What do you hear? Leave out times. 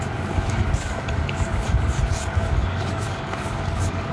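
Bristles of a small grass broom brushing and scratching across a cardboard floor in a run of short strokes, over a low steady rumble and a faint hum.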